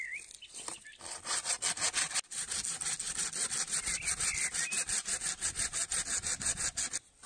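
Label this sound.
hand saw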